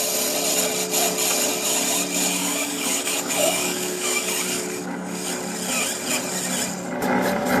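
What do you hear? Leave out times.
Metal lathe running with a steady motor hum while its cutting tool turns down a spinning metal rod, a continuous scraping hiss.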